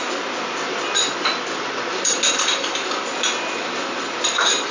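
Kitchenware clinking: a series of sharp metal and crockery clinks, bunched in the middle and loudest near the end, over a steady background hiss.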